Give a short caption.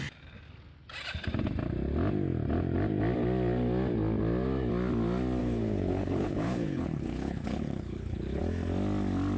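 Dirt bike engine revving up and down over and over as it is ridden on an off-road trail.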